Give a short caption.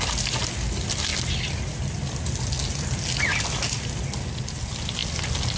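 Outdoor aviary ambience.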